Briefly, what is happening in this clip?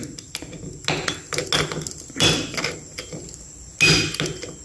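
Sharp metal clicks and taps as a small screwdriver levers the coil springs of a motorcycle engine's balancer gear into their seats.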